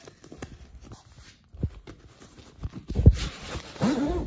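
Nylon shell of a down-filled parka rustling as hands handle the jacket and its zipper, with a few soft knocks; the loudest knock comes a little after three seconds in, followed by louder rustling.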